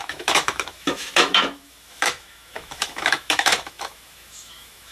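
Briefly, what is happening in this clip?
Plastic makeup compacts and powder jars clicking and clattering as they are set down and shuffled in plastic drawer bins.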